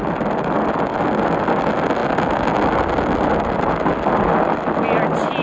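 Steady rushing roar of a Falcon 9's nine Merlin engines firing during first-stage ascent, heard on the launch webcast audio.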